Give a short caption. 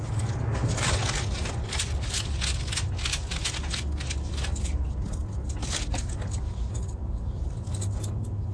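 Thin rice paper being torn by hand in many short, irregular rips, with rustling and crinkling as the sheet is handled; some edges are dampened with water, which makes it tear more easily. A low steady hum runs underneath.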